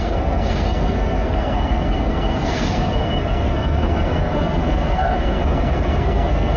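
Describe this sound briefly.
Container freight train rolling past.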